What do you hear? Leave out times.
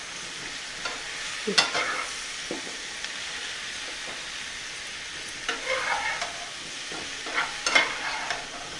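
Marinated button mushrooms sizzling in melted butter in a frying pan.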